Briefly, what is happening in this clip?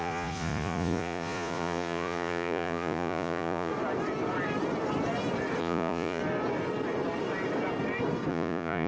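Several junior autocross buggies racing on a dirt track, their engines revving up and down together in a continuous loud chorus, pitches rising and falling as drivers accelerate and lift.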